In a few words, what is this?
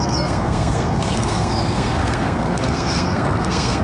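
bird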